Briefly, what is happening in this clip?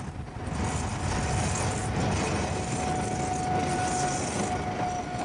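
RENFE series 276 electric locomotive and its freight train of coil wagons passing close by.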